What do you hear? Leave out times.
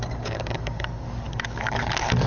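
Small metal clicks and scraping of a half-ball lock pick working the pins of a lock cylinder, with a couple of louder knocks, over a steady low hum.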